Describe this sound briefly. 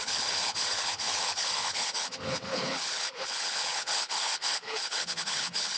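Makita electric demolition hammer fitted with a wide scraper blade, running continuously as it chips and scrapes old flooring adhesive off a concrete floor: a loud, steady, hissing clatter with many brief dips.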